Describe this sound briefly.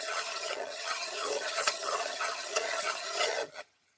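Metal ladle scraping steadily round a steel wok while stirring bubbling brown sugar syrup.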